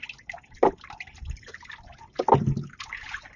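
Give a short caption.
Small waves lapping against the side of a small boat drifting on calm sea, with faint scattered drips and plops.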